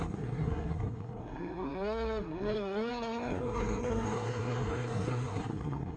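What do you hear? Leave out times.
600cc micro sprint car's motorcycle-derived engine at racing speed, heard from on board.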